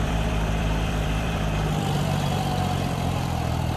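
John Deere tractor's diesel engine running steadily with a rotavator hitched behind it. About two seconds in, the deepest part of the engine note drops away and the tone shifts.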